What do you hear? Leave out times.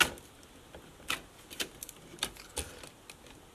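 Scattered clicks, taps and light scrapes of a small screwdriver and fingers working on a netbook's motherboard screws and plastic case, with a few sharper knocks.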